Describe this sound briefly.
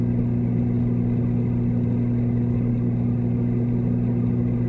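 Steady electrical hum of reef-tank pumps picked up through the water by a submerged camera: a loud, unchanging low drone with a couple of fixed tones.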